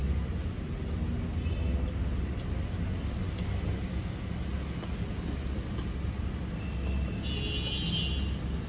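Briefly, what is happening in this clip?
Steady low rumble of road traffic.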